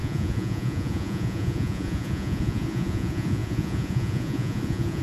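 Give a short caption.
Cabin noise of a Boeing 787-10 taxiing after landing: a steady drone from the engines at taxi power.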